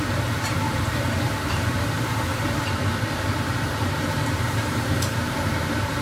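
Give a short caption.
Kitchen range hood extractor fan running with a steady low whoosh. A few light clicks of tongs against oyster shells and a plate.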